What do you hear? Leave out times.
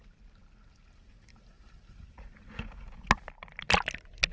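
Seawater sloshing and splashing around a camera at the surface and just under it, over a steady low rumble.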